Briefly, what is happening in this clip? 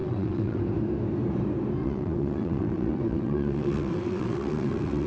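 Engines of Polaris RZR side-by-sides racing on a dirt track, a loud, steady engine drone.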